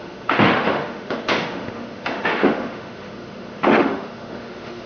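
A few short knocks and scuffs, four or five of them spread over about four seconds, the last one about three and a half seconds in.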